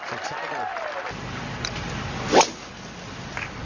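A golf club striking the ball on a tee shot: one sharp crack about two and a half seconds in, over a steady outdoor hiss.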